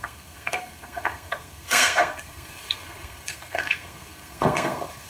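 Light clicks and taps of a screwdriver and plastic parts as the carburetor cover on an old McCulloch chainsaw is unscrewed and lifted off. There is one sharp louder click about two seconds in and a short cluster of clicks near the end.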